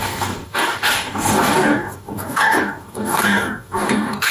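Scattered rustling, light scraping and soft knocks of hands handling a brass oxygen regulator clamped in a steel bench vise.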